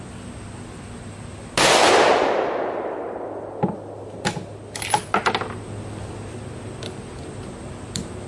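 A single 6.5 Creedmoor rifle shot from a Ruger American Predator bolt-action rifle about one and a half seconds in, its report echoing and dying away over about two seconds. A quick run of metallic clicks and clacks follows as the bolt is cycled, with one more click near the end.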